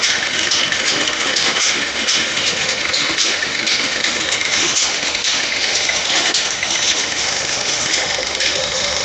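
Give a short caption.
Massey Ferguson 240 tractor's three-cylinder diesel engine running steadily, driving the pump of a new tubewell.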